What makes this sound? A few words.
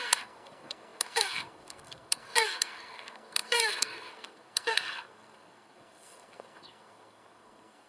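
dog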